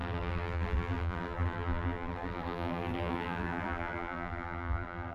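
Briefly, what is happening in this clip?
City street traffic, with cars driving past one after another. Each car's tyre and engine noise swells and fades as it goes by, over a steady low rumble.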